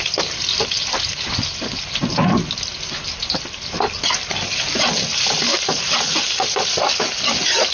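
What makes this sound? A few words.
frying food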